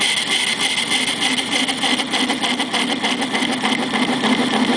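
Engine lathe running with a parting tool cutting into a cast-iron workpiece and chattering, a steady high-pitched rattle: the tool is sticking too far out of its holder.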